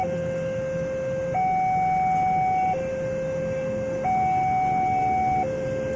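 Railway level-crossing warning alarm sounding a two-tone hi-lo signal, alternating between a higher and a lower held tone about every second and a half. It warns that a train is approaching and the crossing is closed.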